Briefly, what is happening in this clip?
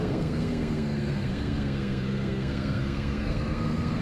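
Ducati Panigale V4 motorcycle's V4 engine heard onboard at speed, its pitch rising under throttle and falling off again several times, with heavy wind rush over the bike.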